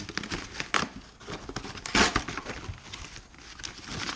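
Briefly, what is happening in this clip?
A parcel's brown paper wrapping torn open by hand, in irregular rips and crumpling rustles.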